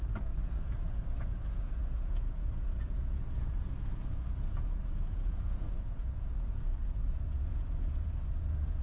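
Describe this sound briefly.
Renault Master camper van driving on a rough, broken road.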